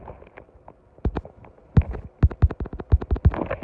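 A run of sharp knocks and clicks right on a phone's microphone as the phone is handled and moved. They come a few at a time at first, then quickly and close together from about two seconds in.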